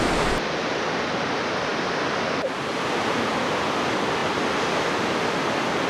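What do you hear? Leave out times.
Steady rush of ocean surf.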